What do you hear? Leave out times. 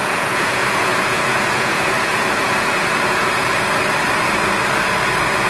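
Small electric transfer pump starting up and running steadily, a constant rushing noise with a thin steady whine, as it drives hot caustic soda through a hose to the spray ball inside a stainless-steel fermenter during clean-in-place.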